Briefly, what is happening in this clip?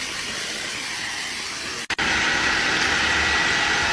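Car-detailing machines running: the rushing hiss of a vacuum nozzle on seat fabric and of a steam jet.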